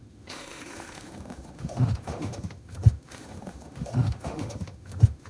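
Seawater streaming and dribbling off a wire crab trap as it is hauled up out of the water, starting about half a second in, with a few dull bumps.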